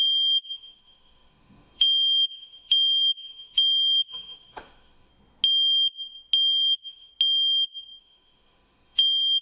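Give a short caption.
FireX i4618 ionization smoke alarm sounding its test alarm.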